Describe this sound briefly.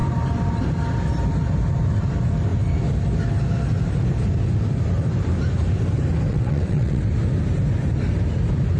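Freight cars of a Norfolk Southern train rolling across a steel girder bridge.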